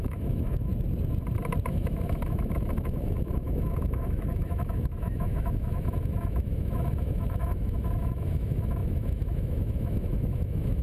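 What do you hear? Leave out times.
Steady, loud wind rushing over the microphone of a camera mounted on a hang glider in flight, a deep, unbroken buffeting from the airflow.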